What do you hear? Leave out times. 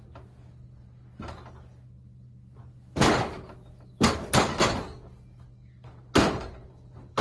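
Freshly sawn pine boards and timbers being knocked and dropped onto the mill bed and a pile.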